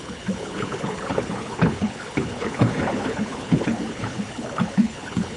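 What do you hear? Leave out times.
Plastic paddle boat moving on a pond.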